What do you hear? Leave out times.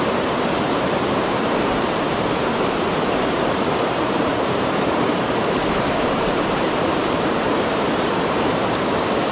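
Shallow river water rushing steadily over a stony bed.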